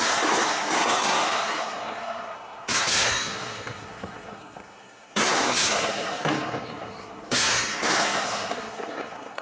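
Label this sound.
fireworks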